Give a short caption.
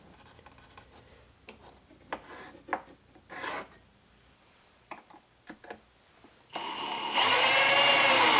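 Milwaukee Fuel cordless drill/driver driving screws into a plywood panel.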